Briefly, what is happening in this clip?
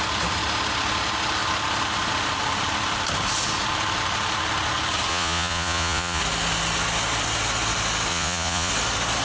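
Fire truck's diesel engine idling steadily.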